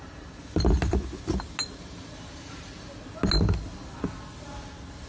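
Empty amber glass bottles being handled in a cardboard box: dull knocks as they are set down and sharp ringing glass clinks as they touch. The sounds come in two clusters, about a second in and about three and a half seconds in.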